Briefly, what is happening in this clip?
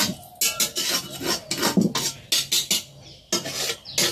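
A metal spatula scraping and stirring in a black iron kadai.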